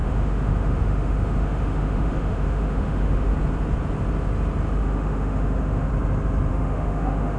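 A ship's engine machinery running steadily at sea: an even, low drone with a constant hum over it.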